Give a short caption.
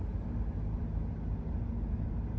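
Steady low road and engine rumble inside a car cabin as the car cruises along a highway.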